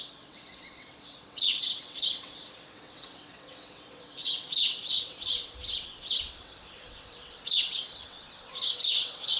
Carrer Tramuntana, Bellcaire d'Empordà, Girona, Espagne - Bellcaire d'Empordà, Girona, Espagne
Bellcaire d'Empordà, Girona, Espagne
Ambiance du matin
Prise de sons : JF CAVRO - ZOOM H6